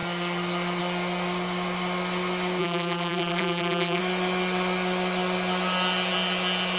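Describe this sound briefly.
Electric random orbital sander spinning up, running steadily under load as it is passed slowly over a wooden board with a coarse-grit disc to remove burn marks.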